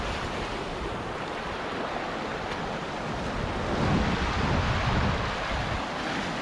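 Sea surf washing over a rocky shoreline, with strong wind buffeting the microphone. A wave surges louder about four seconds in, then eases.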